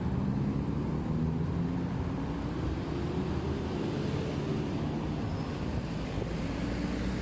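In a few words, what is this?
road traffic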